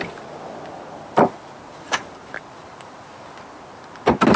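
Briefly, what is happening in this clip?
Homemade wooden folding dog ramp knocking and clunking as it is unfolded and set in place at the back of a car.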